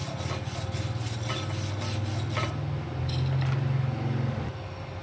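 Steel wire brush scrubbing slag and spatter off weld beads on steel plate, in quick scraping strokes several a second, stopping a little under three seconds in. A steady low hum continues underneath.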